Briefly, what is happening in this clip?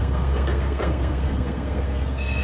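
Case CX130D long-reach excavator's diesel engine running steadily under hydraulic load as it works the boom and bucket.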